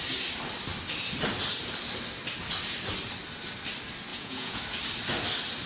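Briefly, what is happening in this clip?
HM 4000S servo cross-web labeller and its packaging line running.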